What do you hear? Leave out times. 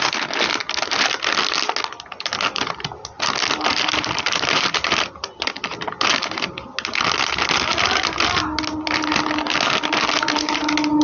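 Plastic and foil makeup-sponge packets crinkling and rustling as they are handled and opened, in several long bursts with short pauses between.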